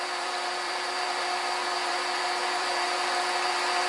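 A small handheld electric mixer motor running steadily with a fixed whine, stirring a cup of epoxy primer mixed with activator and reducer; it grows slightly louder toward the end.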